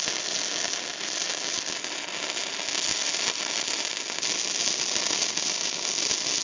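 Gasless flux-core MIG welding arc laying a bead on steel: a steady, dense crackle with a constant spatter of small pops.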